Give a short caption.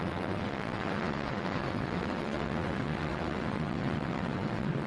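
Steady road traffic: car and lorry engines running, with tyre noise in a continuous wash.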